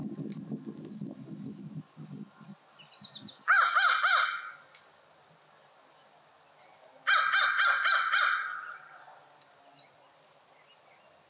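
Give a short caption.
Crows cawing.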